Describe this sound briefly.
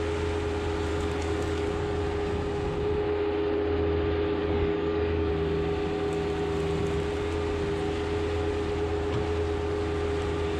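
Bobcat S185 skid steer's diesel engine running steadily.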